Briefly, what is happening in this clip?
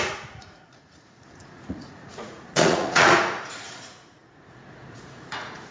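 Kitchen utensil clatter: a wooden spoon scraping and knocking roasted tomatoes off baking paper into a stainless steel bowl, in a few separate knocks.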